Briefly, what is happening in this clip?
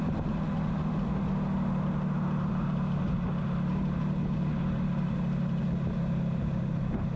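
1976 Yamaha RD400's two-stroke parallel-twin engine running as the motorcycle is ridden, with wind rushing past.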